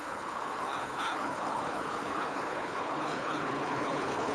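Tram approaching, its running noise growing steadily louder, with a brief sharp sound about a second in.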